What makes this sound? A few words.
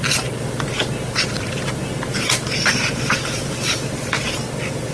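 flashcards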